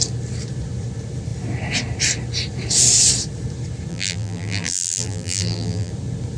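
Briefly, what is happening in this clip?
Short, irregular scratching and rubbing strokes with occasional clicks, over a steady low hum.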